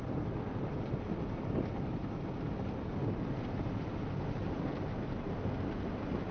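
Strong inflow wind blowing into a supercell, buffeting the microphone with a steady low rushing noise.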